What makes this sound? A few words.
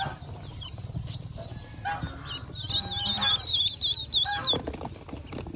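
duckling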